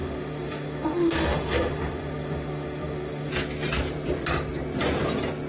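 Kitchen things being handled at a counter: about half a dozen knocks and clatters, the loudest about one and a half seconds in, over a steady low hum.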